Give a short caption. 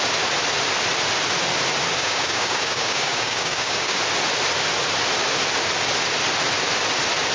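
Waterfall pouring into a plunge pool in a rock canyon: a steady, hissy rush of falling water that does not change.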